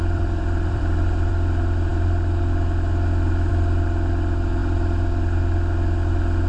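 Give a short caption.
Light aircraft's single piston engine and propeller droning steadily in flight, heard inside the cockpit as a loud, even low hum.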